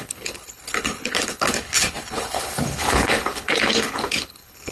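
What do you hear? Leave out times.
Handling of a cardboard toy box and its contents: irregular taps, clicks and rustles as the box is opened, picture cards are handled and flat tangram pieces are set down and slid across a tabletop.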